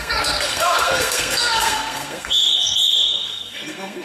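Floorball play in a sports hall: players shouting and stick and ball clatter on the floor, then a referee's whistle blown twice in quick succession, the second blast longer, signalling a goal.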